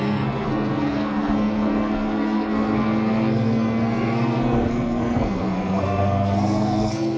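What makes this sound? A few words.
car exhaust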